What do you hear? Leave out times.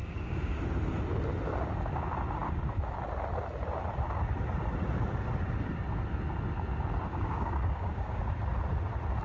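Bass boat running at speed over choppy water, heard as a steady rushing roar with heavy wind buffeting on the microphone.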